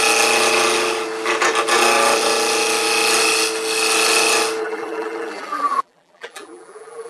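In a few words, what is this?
wood lathe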